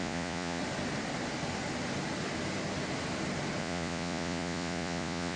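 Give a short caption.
Automatic gantry car wash running over a car.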